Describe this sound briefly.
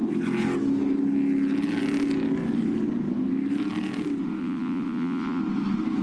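Several Stadium Super Trucks' V8 engines running at a steady, moderate pace under caution behind the safety car. The trucks sweep past a trackside microphone a few times.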